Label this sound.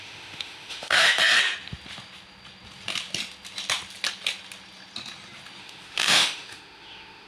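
packing tape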